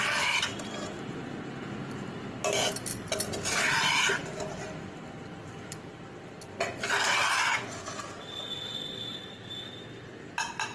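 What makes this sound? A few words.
spatula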